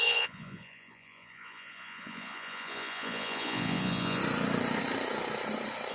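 Road traffic with CNG auto-rickshaws: vehicles pass close and loud until a sudden drop under half a second in. Then quieter traffic swells as a vehicle approaches and passes, loudest about four and a half seconds in, and fades.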